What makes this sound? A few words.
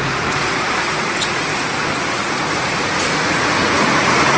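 floodwater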